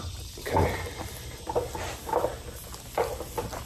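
An extension cord being coiled around an arm, its jacket rubbing and brushing in a few short, faint rustles as each loop is drawn over.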